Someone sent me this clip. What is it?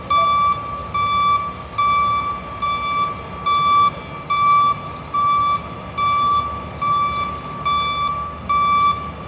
Sound effects > Other mechanisms, engines, machines
Cosntruction site truck reversing
The unmistakable beep of a heavy truck reversing, echoing through the bustling energy of a construction site
heavy, site, construction, reversing, truck